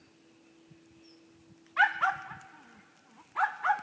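Carolina cur dog barking: two quick barks about two seconds in, then two more about a second and a half later.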